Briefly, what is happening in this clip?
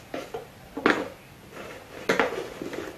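Hands rummaging through a gift box of cosmetics.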